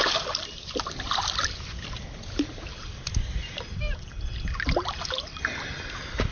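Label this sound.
fish splashing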